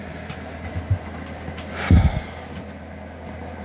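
Steady low room hum, with one short, sharp breath through the nose close to the microphone about two seconds in.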